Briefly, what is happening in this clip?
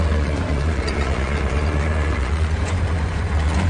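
Diesel tractor engine running steadily, a loud, even low drone.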